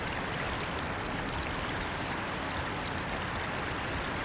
Langel, Köln, Deutschland - Plätschern am Rhein / Lapping River Rhine
Plätscherndes Rheinwasser beim Überlaufen der Buhne, im Hintergrund ein vorbeifahrendes Schiff und das Dauerrauschen der Raffinerien um Wesseling.
Rippling water of the Rhine overflowing a groyne, in the background a passing ship and the noise of the refineries of Wesseling.